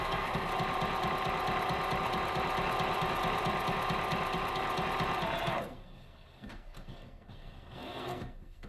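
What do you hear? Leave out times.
Tandy Craftool Stitchmaster industrial leather sewing machine, driven by its servo motor, stitching leather.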